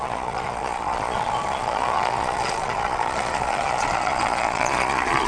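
Steel wheels of a small human-powered rail cart rolling along old railway track, a steady rolling hum that grows louder as the cart approaches, with a couple of low knocks near the end.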